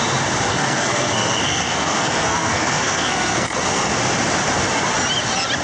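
Wave-pool surf: a steady, loud rush of water as waves break and churn around the waders. A couple of brief high-pitched children's cries sound faintly over it, about one and a half seconds in and near the end.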